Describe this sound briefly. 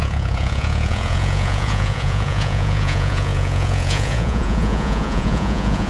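Ford 8N tractor's four-cylinder flathead engine running.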